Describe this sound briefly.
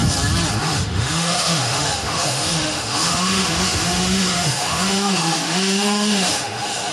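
Chainsaw cutting through the trunk of a tall Douglas fir to take its top off, heard from far below. It runs at high revs in long stretches.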